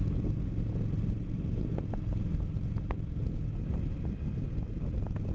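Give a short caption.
Kawasaki Vulcan 900 Classic's V-twin engine running steadily at an even road speed, heard from the rider's seat.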